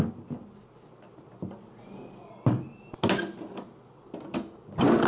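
Steel .50 cal ammo can being handled: a few light knocks as it is set down, clicks from the lid latch, then a loud metal clatter and scrape about four and a half seconds in as the hinged lid is worked open.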